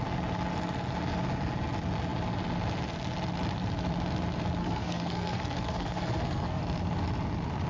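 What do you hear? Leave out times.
Small dragster engines idling steadily.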